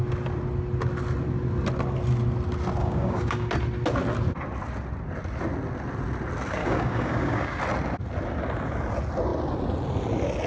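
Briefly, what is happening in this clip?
Skateboard wheels rolling over rough pavement: a loud, steady gritty roll with frequent sharp clicks.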